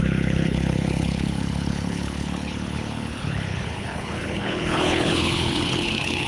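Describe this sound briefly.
Road traffic passing.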